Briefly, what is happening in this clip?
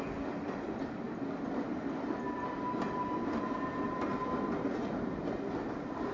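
Train of passenger coaches rolling past, wheels rumbling and clicking over the rail joints, with several brief wheel squeals along the way.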